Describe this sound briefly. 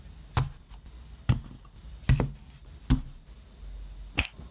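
Small plastic figure pieces (cockpit seats and action figures) being set down one after another on a cloth-covered table.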